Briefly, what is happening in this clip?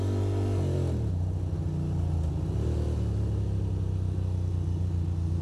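Ducati Monster's V-twin engine running under way in the rain, its pitch rising and falling with the throttle.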